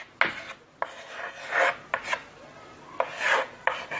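Chalk scraping on a blackboard in short, irregular strokes, with a few sharp taps, as a word is written by hand.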